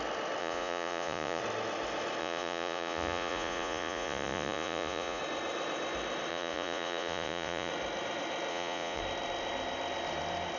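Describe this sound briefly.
Radio-controlled model fire truck running steadily while its water pump drives a jet from the roof monitor: an even engine-like drone, with a few short low rumbles now and then.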